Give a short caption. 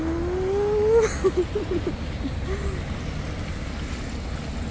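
Steady low rumble of a car's engine as a small car drives up across a parking lot and stands idling.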